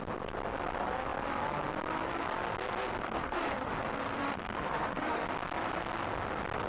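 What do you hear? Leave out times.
BMW E36 race car engine heard from inside the cabin, accelerating hard from a standing start and up through the gears: the engine note rises repeatedly and drops back at each upshift.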